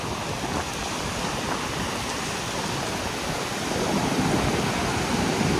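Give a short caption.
Rough sea surf breaking on the beach under a strong wind, with the wind also buffeting the microphone.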